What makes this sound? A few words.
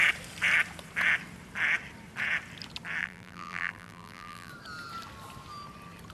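duck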